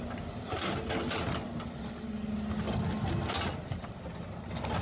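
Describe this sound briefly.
JCB tracked excavator's diesel engine running steadily while the bucket digs into the hillside.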